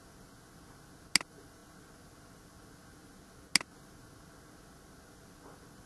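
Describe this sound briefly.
Computer mouse button clicking.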